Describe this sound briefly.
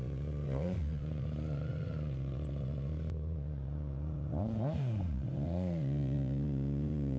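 A Triumph Trident 660's inline three-cylinder engine, breathing through a GPR full exhaust with its dB-killer baffle removed: a few faint clicks.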